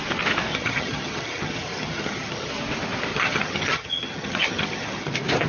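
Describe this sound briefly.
School supplies being handled on a stone countertop: folders, pencil boxes and small plastic items set down and shuffled, with scattered sharp taps and clicks.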